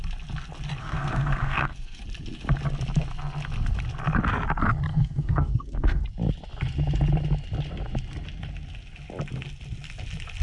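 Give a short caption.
Muffled underwater sound on a diver's camera: water gurgling and sloshing against the housing.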